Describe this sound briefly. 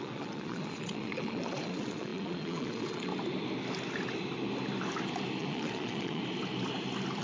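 Small waves lapping and trickling against a kayak's hull, with scattered little splashes and a steady low hum underneath.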